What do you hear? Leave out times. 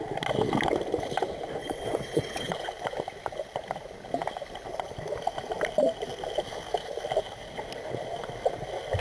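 Pool water heard from underwater.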